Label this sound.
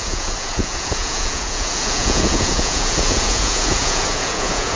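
ocean waves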